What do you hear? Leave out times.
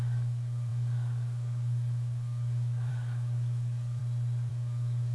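A steady low hum, one unchanging tone, dominates throughout.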